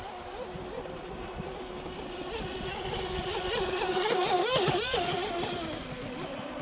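Electric RC speedboat running at speed on open water, its motor whine wavering in pitch as the throttle changes. It grows loudest about four and a half seconds in with quick rising revs, then falls back.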